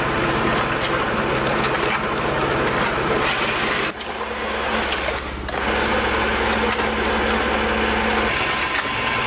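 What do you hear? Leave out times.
Concrete mixer driven by its freshly rewound electric motor, running steadily under load: a motor hum over the noisy churn of concrete in the mixing basin.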